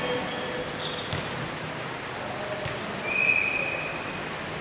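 Basketball game in a large echoing gym: a couple of ball thuds on the court about a second and a half apart and a short sneaker squeak, over the steady din of the hall.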